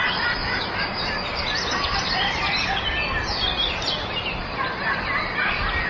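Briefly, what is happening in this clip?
Many small songbirds chirping and singing at once, a dense chorus of short high calls and quick whistles that overlap throughout, over a steady background hiss.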